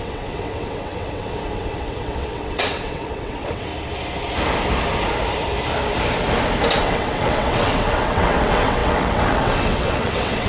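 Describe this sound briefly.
Steady mechanical rumble of workshop background noise.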